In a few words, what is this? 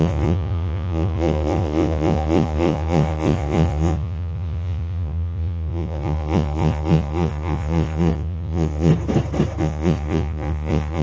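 hand file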